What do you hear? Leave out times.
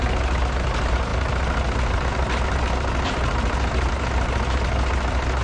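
A large Robey horizontal stationary engine running.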